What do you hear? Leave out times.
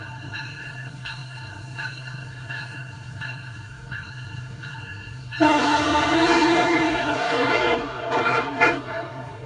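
Nathan Airchime K3HA three-chime locomotive air horn sounding a chord.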